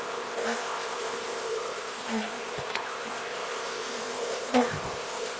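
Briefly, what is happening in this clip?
Loud, steady buzzing hum of a honey bee colony, a swarm freshly put into a hive box and milling over the frames.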